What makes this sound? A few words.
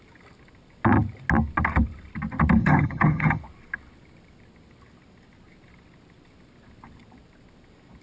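kayak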